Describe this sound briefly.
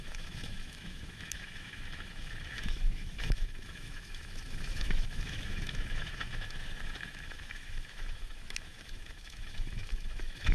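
Mountain bike ridden fast over a bumpy dirt singletrack.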